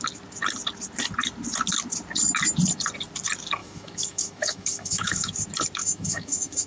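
Bubble gum chewed close to the microphone: faint, irregular wet smacks and clicks, several a second.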